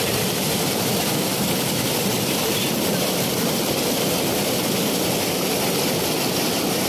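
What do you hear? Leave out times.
Swat River rapids rushing over boulders, a loud steady rush of white water.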